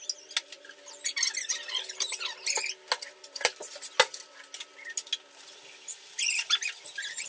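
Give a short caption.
Kitchen prep sounds: scattered sharp knocks and clinks of steel utensils and a knife cutting vegetables on a plate.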